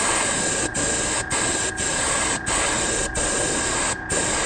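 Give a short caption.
Airbrush spraying paint.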